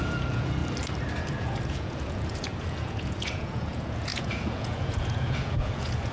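Hands kneading wet peanut paste in a steel basin as water is worked into it, with soft squelches and scattered short clicks over a steady low rumble. A single thump about five and a half seconds in is the loudest sound.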